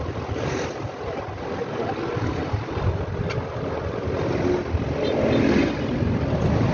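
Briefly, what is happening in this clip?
Continuous street traffic noise with vehicle horns.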